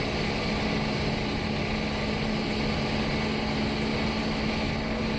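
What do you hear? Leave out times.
Scania N94UD double-decker bus engine idling, heard from inside the lower deck.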